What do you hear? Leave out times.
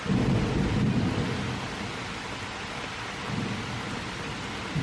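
Steady rain falling with thunder rumbling.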